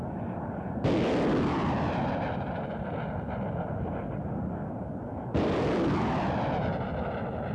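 Multiple Launch Rocket System firing two rockets about four and a half seconds apart. Each launch starts with a sudden loud roar that fades away over the next few seconds.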